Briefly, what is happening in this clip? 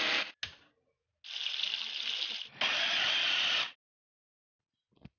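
Kitchen mixer grinder running at full speed in several short bursts, each cut off abruptly.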